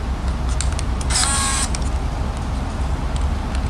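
Fuji Tele Cardia Super Date 35mm point-and-shoot camera: a couple of light clicks about a second in, then the camera's small electric motor whirs for about half a second. A few faint ticks come later as it is handled.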